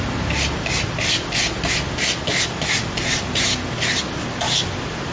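Wide flat watercolour brush swept rapidly back and forth over wet White Watson watercolour paper, spreading a thin wash: a faint, soft brushing hiss, about five strokes a second. A small knock about four and a half seconds in.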